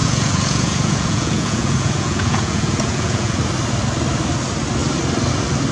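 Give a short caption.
Steady hum of road traffic.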